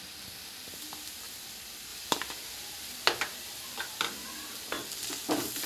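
Chopped onions with garlic and ginger sizzling in hot oil in a metal pan, with a steady hiss. A wooden spatula clicks against the pan a few times, then stirs the onions more busily and louder for the last second and a half.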